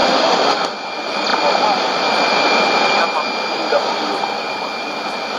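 Weak shortwave AM broadcast of Voice of Nigeria in Swahili on 11770 kHz: a voice barely audible under heavy hiss and static, with a thin steady high whistle running through it.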